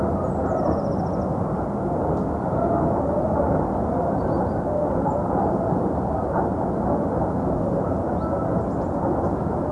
Horní Jiřetín, Czech Republic - Distant mine, pervasive sounds, astonishing view
This is one of the most spectacular views in existence. You stand in amongst trees and autumn colours; there are churring tits and woodpeckers. Immediately below is the historic, but run down, Castle Jeziri looking beautiful with yellow stone and dark red tiles, which in turn overlooks the broad North Bohemian plane stretching to green volcanic peaks in the far distance. The plane itself is surreal. The view is dominated by a vast open cast mine where deep pits expose brown coal seams and huge machines squeal and groan as they tear into the earth. Conveyor belt systems roar constantly carrying coal, soil and rocks kilometers across the mines to distant destinations. Elsewhere power stations with smoking, red-banded chimneys dot the landscape and the Unipetrol chemical works at Litvinov with many miles of pipes, cooling towers, storage tanks and flares gleams. The sound is constant, night and day, decade after decade.